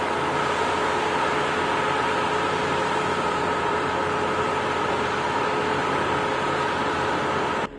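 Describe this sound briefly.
Heavy demolition machinery running steadily: a constant mechanical drone with a steady whine over a low rumble.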